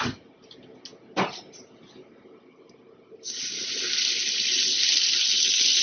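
Butter sizzling on a preheated griddle, starting suddenly about three and a half seconds in as a spoonful lands on the hot surface and then hissing steadily. Before it, two light knocks.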